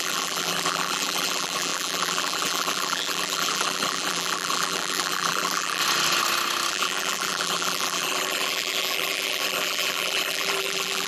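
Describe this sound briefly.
Electric hand mixer running at one steady speed, its beaters whisking eggs and sugar into a foam.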